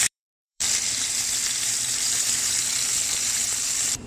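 Salmon fillets frying in olive oil in a pan, a steady sizzle. The sound drops out completely for about half a second shortly after the start, then the sizzle resumes.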